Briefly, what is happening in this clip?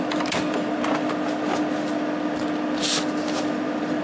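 Floppy disks being loaded into an Epson SD-800 dual 3.5"/5.25" floppy drive: sharp clicks and clunks as a 3.5" disk is pushed in and snaps into place and the 5.25" door latch is turned shut, with short sliding and rubbing noises, over a steady computer hum.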